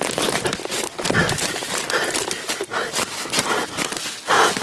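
Hurried footsteps crunching and rustling through dry fallen leaves and twigs on a forest floor, irregular crackles and thuds as someone moves fast with the camera.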